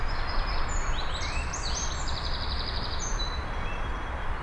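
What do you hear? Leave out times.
Small birds chirping.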